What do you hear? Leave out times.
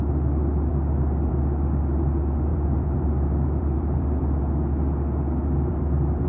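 Boeing 737-900ER cabin noise in flight: a steady low drone with a hiss of airflow over it, unchanging throughout. Now and then a faint tick sounds through it.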